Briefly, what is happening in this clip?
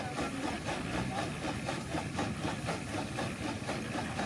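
1907 Hofherr & Schranz portable steam engine running, with a steady hiss of steam and a quick, even rhythm of exhaust puffs from the working engine.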